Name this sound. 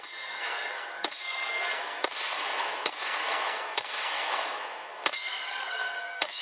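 pistol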